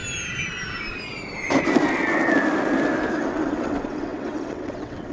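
Wraith RC jet's gas turbine whining, its pitch falling. About one and a half seconds in comes a sharp bang, followed by a rushing rumble that slowly fades.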